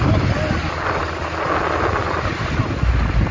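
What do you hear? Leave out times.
Car driving at road speed with the phone held out of the side window: a steady rush of wind and tyre and engine noise, with indistinct voices talking over it.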